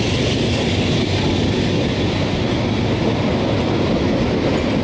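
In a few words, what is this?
freight train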